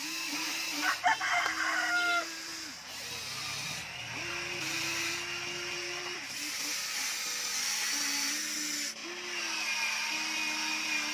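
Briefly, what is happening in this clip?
Remote-control toy excavator's electric motors whining in steady stretches that change pitch as the boom and bucket move.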